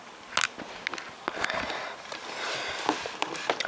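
Small plastic toy figurines being handled and set down on a wooden desk: a few sharp clicks and knocks, the loudest about half a second in, with soft rustling between them.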